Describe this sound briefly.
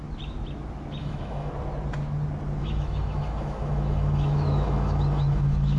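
Pneumatic framing nailer firing nails into wall studs and plates.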